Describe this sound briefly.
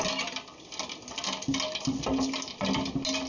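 Tap water running into a metal bowl of freshly dyed quills in a stainless steel sink while a spoon stirs and scrapes through them, with many scattered clicks and scratches, rinsing out the loose dye.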